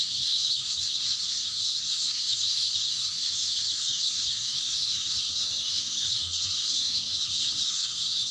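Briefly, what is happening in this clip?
A steady, shrill, high-pitched animal chorus from the tree canopy, dense and unbroken, with no separate calls standing out.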